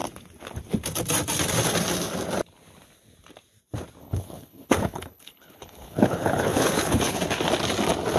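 Plastic Jet Sled and gear being handled and set down, with rustling and scraping, then a few sharp knocks. Over the last couple of seconds comes a steady scraping as the loaded sled is dragged across icy, snow-crusted pavement.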